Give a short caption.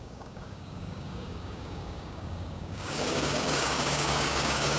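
High-pressure car-wash wand spraying water onto a car's body.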